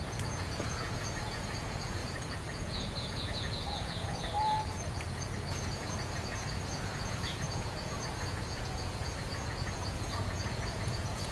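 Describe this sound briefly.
Forest ambience: a steady, finely pulsing high insect drone.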